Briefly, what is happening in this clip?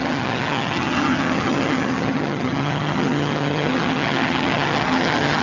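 A pack of dirt-track stock cars racing around the oval, several engines running hard at once.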